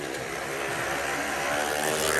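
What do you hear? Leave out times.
Two motorcycles circling the wooden wall of a well-of-death, their engines running hard in a continuous drone that swells several times as a bike sweeps past close by, with the pitch sliding up and down.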